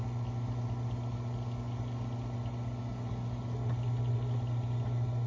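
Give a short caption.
Benchtop drill press motor running steadily with a low hum as the bit bores a 5/16-inch hole through a soft polyurethane plow cutting edge, with a few brief scraping sounds from the bit in the material.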